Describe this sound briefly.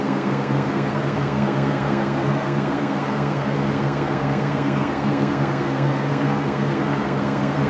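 Large Mastercraft electric fan running steadily: a constant rush of air with a low, unchanging hum underneath.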